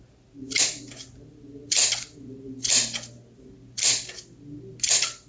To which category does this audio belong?
Sound effects > Objects / House appliances